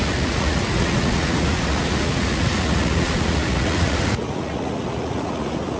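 Rushing river water over rapids, a steady noisy rush. About four seconds in it changes abruptly to a quieter, duller rush.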